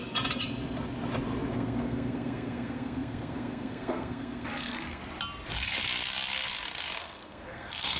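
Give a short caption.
Ratchet wrench working the exhaust bolts.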